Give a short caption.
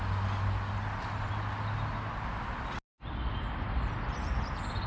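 Outdoor walking ambience.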